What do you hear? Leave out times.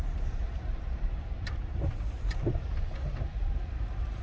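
Steady low rumble of car engines and traffic heard from inside a car.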